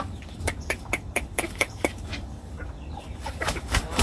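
Gamecock in a wooden pen: a run of sharp, irregular clicks, several a second, then a couple of wing flaps about three and a half seconds in, with the bird's clucking starting right at the end.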